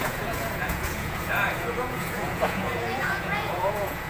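Spectators' and cornermen's voices at ringside, scattered calls and chatter over the noise of a crowded gym, with a few short knocks.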